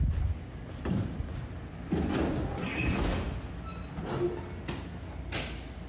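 City street ambience: a steady low traffic rumble with several short sharp clatters and knocks.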